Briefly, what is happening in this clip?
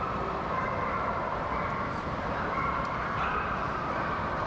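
Dogs whining and barking over a steady din of a large crowded hall.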